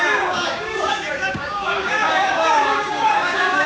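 Several people talking at once: indistinct, overlapping chatter.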